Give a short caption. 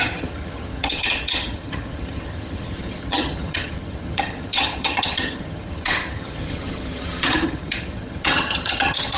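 Irregular metallic clicks, clinks and short scrapes of hand tools as a brass threaded insert is wrenched by hand into a wooden knob held in a jig on the drill press table.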